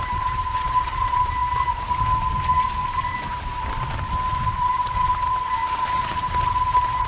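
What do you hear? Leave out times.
Wind buffeting a boat-mounted camera's microphone and water rushing past the hulls of a sailing catamaran under way, with a steady high whine running throughout.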